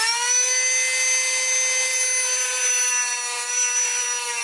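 Cordless Milwaukee rotary tool with a cutoff wheel spinning up to a steady high whine within half a second, then grinding through the metal bulb-socket flange of a headlight reflector. It cuts off suddenly near the end.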